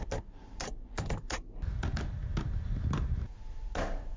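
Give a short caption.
Typing on a computer keyboard.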